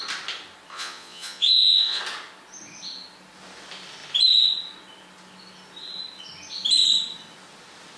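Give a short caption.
A small songbird calling: short, sharp, high chirps that fall slightly in pitch.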